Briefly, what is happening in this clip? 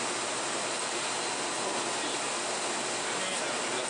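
Steady rushing machine noise, with no rhythm or strokes, typical of the electron microscope's vacuum pump running while the sample chamber is pumped down.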